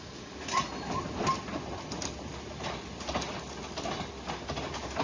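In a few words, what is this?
heavy machinery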